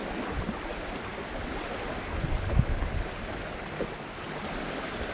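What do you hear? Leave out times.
Wind buffeting the microphone in gusts over the steady wash of choppy lake water lapping around a small boat.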